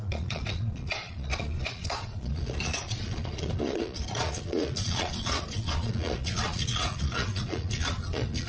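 Ice clicking and crackling as a large frosted block of ice is handled over a freezer drawer of ice cubes: irregular sharp clicks, several a second, over a steady low hum.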